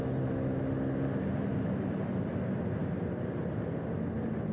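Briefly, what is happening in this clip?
A 1994 Bajaj Super 150 scooter's 150cc two-stroke engine running while the scooter is ridden along.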